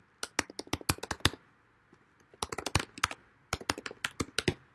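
Typing on a computer keyboard: three quick runs of keystrokes with short pauses between.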